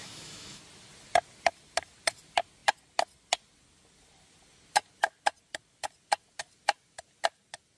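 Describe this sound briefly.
Chopping with a blade: a few separate knocks.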